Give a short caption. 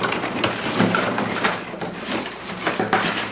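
Cardboard toy box being opened and handled: irregular knocks and thuds as the flaps are worked and the box is tipped against the tabletop.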